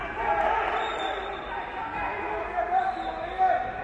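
Voices calling out without pause through a kickboxing exchange, with a few sharp thuds of gloved punches and kicks landing near the end.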